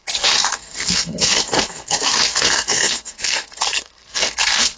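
Clear plastic wrapping around a paperback book crinkling and tearing as hands pull it open, in quick, irregular rustles throughout.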